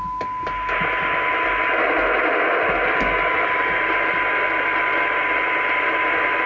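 DNT Contact 40 CB radio's receiver playing the signal generator's steady 1 kHz test tone through its speaker. After a few clicks, hiss rises around the tone about half a second in and stays: the receiver's noise as the test signal is brought down to its sensitivity limit of about 0.3 microvolt.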